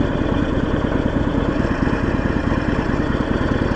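Harley-Davidson Sportster 1200's air-cooled V-twin engine running steadily, a fast even stream of firing pulses.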